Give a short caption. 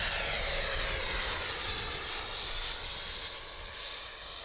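Electric ducted fan of a Sebart mini Avanti S model jet (90 mm WeMoTec Midi Evo, HET 700-75-1400 motor) whining at high power as the jet makes a fast pass.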